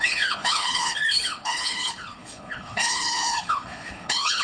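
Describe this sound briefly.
Black Labrador retriever whining and howling.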